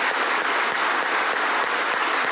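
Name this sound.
applause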